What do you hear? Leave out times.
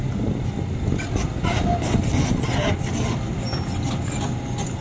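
Heavy diesel engines of an Isuzu dump truck and a Hyundai excavator running with a steady low hum.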